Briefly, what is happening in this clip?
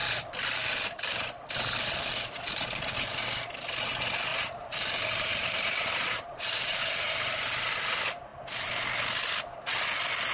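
A turning tool cutting into a spinning redwood blank on a wood lathe gives a harsh, steady scraping hiss of shavings being cut.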